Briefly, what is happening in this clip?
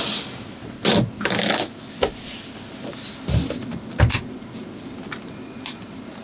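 Small magnetic balls clicking and snapping together one after another, with a few denser bursts of rattling clicks.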